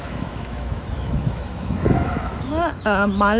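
Footsteps on paving stones, soft irregular thumps from a pair walking, with sandals on at least one pair of feet. About two and a half seconds in, a person's voice comes in with long held, bending tones.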